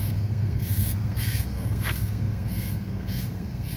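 A foam brush rubbing in repeated strokes over quarter-inch maple plywood, painting on a wet electrolyte solution, about two to three strokes a second. A steady low hum runs underneath.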